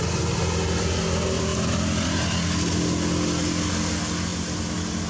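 An engine running steadily: a low, even hum made of several steady tones over a faint hiss, fading a little near the end.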